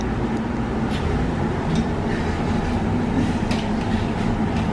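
Steady low rumble with a constant hum, typical of a room air conditioner running. A few faint clicks and rustles come from sheer curtains being pulled aside on their rail.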